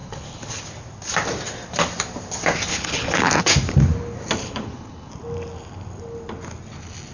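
Handling noise: a series of sharp clicks and taps, with a brief rustle and a dull thump about halfway through, then only faint background.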